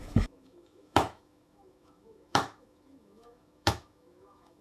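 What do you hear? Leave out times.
Hands mixing bread dough in a glass bowl.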